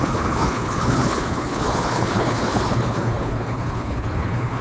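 Sea waves breaking and washing over rocks, a steady surf noise, with wind buffeting the microphone.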